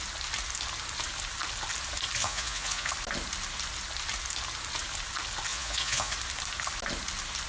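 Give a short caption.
Bacon strips frying in their own fat on a flat griddle: a steady sizzle with frequent small crackles and pops.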